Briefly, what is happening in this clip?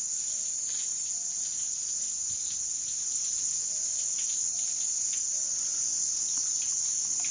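A chorus of summer cicadas giving a steady, loud, high-pitched drone that never lets up.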